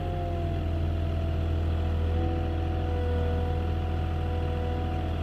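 Moffett truck-mounted forklift running as it drives slowly forward carrying a load of lumber on its forks: a steady low engine hum with a thin whine over it that shifts slightly in pitch a couple of times.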